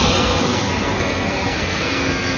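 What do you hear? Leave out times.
Steady road traffic at a highway interchange: a continuous stream of vehicles passing, including heavy trucks, the noise swelling and easing as they go by.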